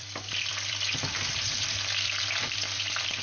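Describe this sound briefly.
Boiled potatoes frying in hot olive oil with garlic cloves in a non-stick pan: a steady sizzle, with short knocks and scrapes as potatoes go into the pan and a silicone spatula turns them, over a steady low hum.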